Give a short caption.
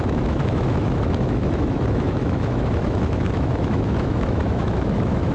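Light airplane in flight after takeoff: steady engine and propeller drone mixed with heavy wind rush on a microphone mounted under the aircraft.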